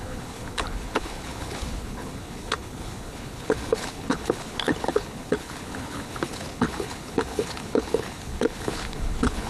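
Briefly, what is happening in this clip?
A flying insect, a fly or bee, buzzing with a wavering drone.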